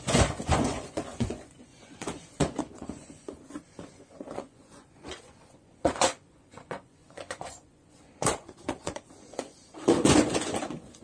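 Scattered knocks, clicks and clattering of objects being handled and moved while someone searches for a wire cutter. Single sharp knocks come at irregular intervals, with a denser burst of clatter near the end.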